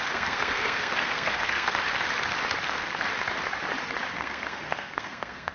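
Theatre audience applauding, the clapping dying away over the last couple of seconds.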